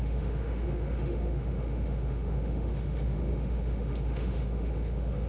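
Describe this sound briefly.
A steady low rumble, even throughout, with a few faint ticks.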